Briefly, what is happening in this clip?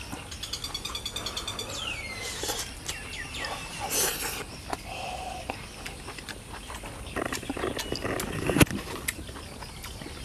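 Chickens clucking and small birds chirping around a rural homestead, with close clicks and smacks from someone eating.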